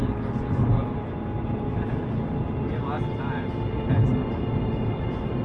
Acura on 5
This is a spliced recording of my trip down highway 5. My friend and I encounter a man and his child in a silver Acura sedan.
Kern County, California, United States of America